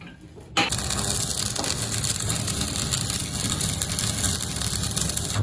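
Stick (arc) welding on steel plate: about a second in, the electrode strikes an arc. It burns with a steady crackling hiss for nearly five seconds, then stops abruptly as the arc is broken.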